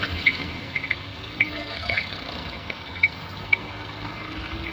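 Hino dump truck's diesel engine running faintly and steadily at low speed, with short high ticks scattered over it.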